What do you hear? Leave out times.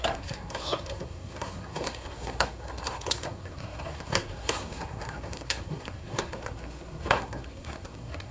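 Irregular clicks and rattles of power-supply cables and plastic connectors being handled and pulled off a desktop PC's motherboard inside its sheet-metal case, over a steady low hum.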